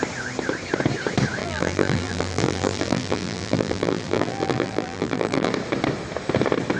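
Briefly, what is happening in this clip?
Fireworks display: repeated bangs and crackles of aerial shells bursting.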